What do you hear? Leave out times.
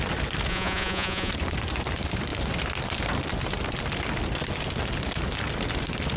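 Steady rumbling noise scattered with many small crackles and pops.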